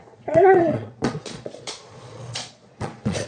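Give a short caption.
A woman's short, high-pitched spoken cues and praise to a dog, with scattered brief knocks and clatters as the dog works the lid of a metal mailbox.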